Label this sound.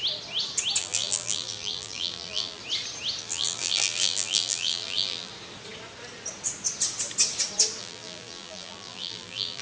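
chirping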